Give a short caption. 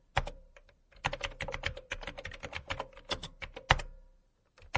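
Typing on a computer keyboard.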